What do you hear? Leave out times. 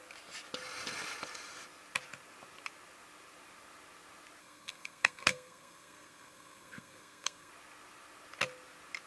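Small clicks and knocks of die-cast model cars being handled and set onto the ramps and decks of an Oxford Diecast model car transporter.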